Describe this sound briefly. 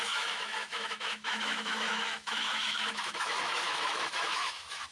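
Plastic buckets, lids and waterer pans knocking and clunking as they are handled and set down.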